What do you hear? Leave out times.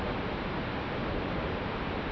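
Steady loud rush of airflow over a camera mounted on a radio-controlled P-51 Mustang model in flight, with a faint steady hum underneath.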